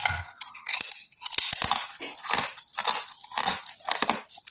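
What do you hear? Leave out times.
Slabs of hard clear ice being bitten and chewed: many sharp crunches and cracks in quick, irregular succession.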